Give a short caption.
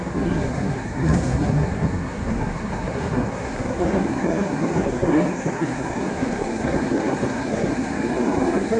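Moscow metro 81-765 'Moskva' train running at speed, heard from inside the car: steady running noise of wheels on rail.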